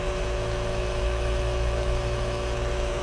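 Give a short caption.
Tandy 1000 TX computer's power-supply fan running, a steady hum with two steady tones over it.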